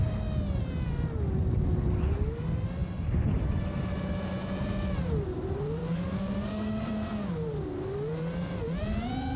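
Emax Hawk 5-inch FPV quadcopter's brushless motors and propellers whining, the pitch rising and falling with the throttle, over a heavy wind rush on the onboard camera's microphone. Near the end the pitch climbs steeply.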